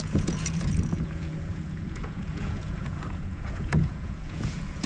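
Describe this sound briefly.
Water lapping against a fishing kayak's hull in light wind, with a steady low hum underneath.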